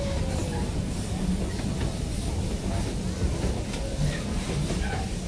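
Running noise of the Puffing Billy narrow-gauge steam train heard from its open-sided carriage: a loud, steady rumble of the wheels and running gear on the rails.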